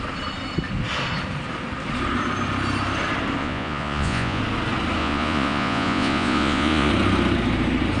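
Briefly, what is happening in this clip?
Forklift engine running, its pitch rising and falling as it works.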